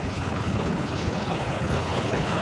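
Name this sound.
traffic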